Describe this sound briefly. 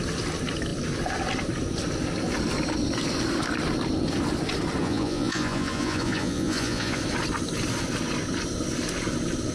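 Hands squeezing and kneading wet pounded palm nut fibre in an aluminium pot set in a plastic bowl: wet squelching and sloshing, with the palm nut juice trickling into the bowl as it is extracted.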